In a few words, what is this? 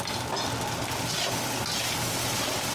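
stir-frying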